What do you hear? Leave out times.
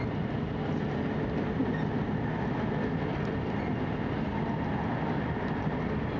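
Steady running noise of a JR East E4 series Max Shinkansen at speed, heard inside the passenger cabin: a continuous rumble of wheels and air with a faint steady high whine over it.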